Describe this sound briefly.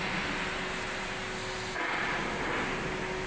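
Steady machinery noise inside an electrocoating (ED) plant.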